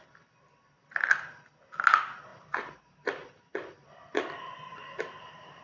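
Close-up crunchy chewing: two loud crunching bites about a second apart, then a run of sharp crunches roughly every half second as the food is chewed.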